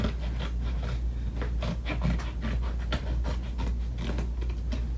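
Scissors snipping and scraping at a cardboard mail package: a quick, uneven run of small clicks and scratches, over a steady low hum.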